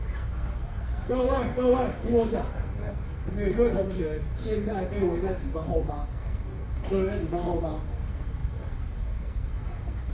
Students' protests in the Executive Yuan, Binaural recordings